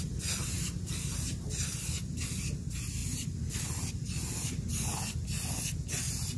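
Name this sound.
spray can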